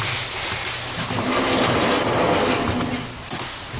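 Light typing on a computer keyboard, a few scattered key clicks, with two sharper clicks near the end.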